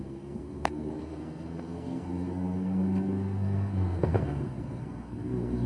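Engine of a loud race-prepped Toyota Camry running out of sight, its drone swelling to a peak about three to four seconds in, easing off, then coming back near the end. A sharp click about a second in.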